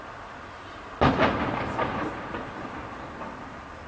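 Boom of an aerial firework shell bursting, arriving about a second after its red flash, followed by a rolling echo that dies away over about two seconds.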